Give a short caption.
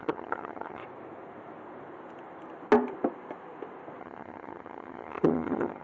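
Knocks, clicks and clatter from handling snack containers, a metal snack tin and plastic jars, over a steady hiss.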